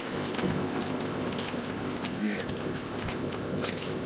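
Steady rush of a fast-flowing rocky river, with a few small splashes near the end as a hooked brook trout thrashes at the surface.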